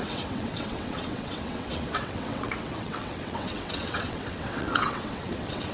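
Dubl Duck Goldedge straight razor faintly scraping one day's stubble through lather, in a series of short scratchy strokes.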